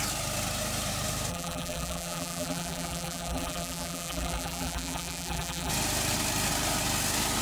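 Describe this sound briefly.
Kisan Kraft KK 1201P walk-behind paddy reaper's 5.7 HP four-stroke petrol engine running steadily as the machine cuts rice.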